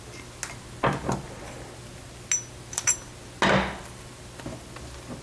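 Hands handling steel sprockets and a cutting blade while electrical tape is trimmed off the hub: a few small metallic clinks with a short high ring, two brief rasps a little over half a second in, and a louder knock about three and a half seconds in as something is set down on the wooden bench.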